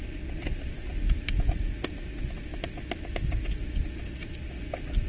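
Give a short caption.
Phillips screwdriver turning the small screws of a mixer's front-panel XLR combo jacks: faint, irregular small clicks and ticks of the driver tip in the screw heads, over low handling rumble.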